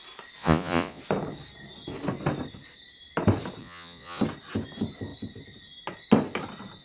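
Irregular knocks and thumps of white PVC drawer-face panels and wooden drawer parts being handled and set down, a dozen or so hits at uneven spacing, the sharpest about half a second in and near six and a half seconds in.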